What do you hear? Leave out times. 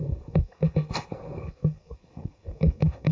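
Ice axes and boots striking hard snow as a climber moves along a steep ridge.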